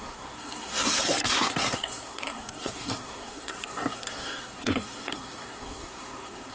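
Handling noise from an antique Jones hand-crank sewing machine being tipped over on a table. About half a second in there is a burst of rustling and clattering, then scattered clicks and knocks from its metal parts, with one sharp knock about four and a half seconds in.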